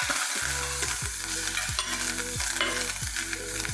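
Kale shoots sizzling in butter in a stainless steel frying pan as they are stirred with a metal spoon, with a steady frying hiss and a couple of sharp clicks of the spoon against the pan about halfway through.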